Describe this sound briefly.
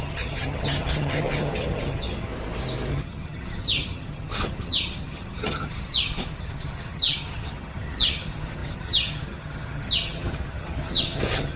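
A bird calling.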